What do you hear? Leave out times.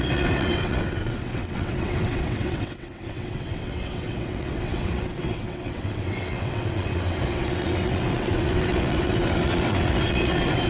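Double-stack intermodal freight cars rolling by with a steady rumble, their wheels giving thin high-pitched squeals that come and go.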